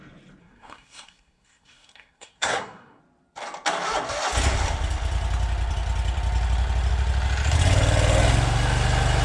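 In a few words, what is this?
sawmill engine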